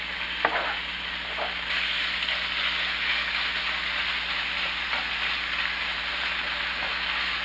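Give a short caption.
Thinly sliced raw chicken sizzling in hot oil in a nonstick frying pan.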